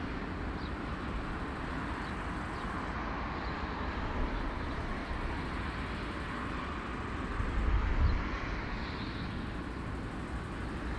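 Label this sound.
jet engine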